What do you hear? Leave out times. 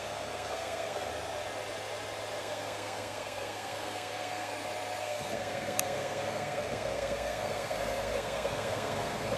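3D-printed model locomotive wheelset, plastic wheels on a steel axle, rolling and circling on a tabletop: a steady whirring rumble.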